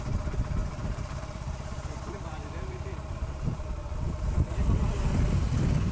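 Yamaha motorcycle engine running steadily while riding, heard from the handlebars as a constant low rumble.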